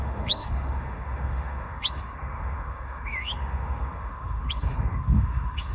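Shepherd's whistle commands to a working sheepdog: five short whistles, each rising sharply and then held briefly, about one to one and a half seconds apart. The middle one is a quick warble up and down. Wind rumbles on the microphone underneath.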